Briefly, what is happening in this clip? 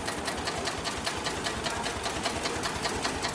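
Sailmaster 366-76-12 heavy-duty industrial zigzag sewing machine stitching sailcloth with a rapid, even knocking rhythm.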